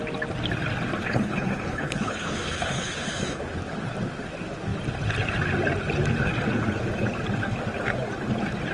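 Underwater ambience picked up through a camera housing: a steady, muffled wash of water noise with scattered faint clicks and crackles.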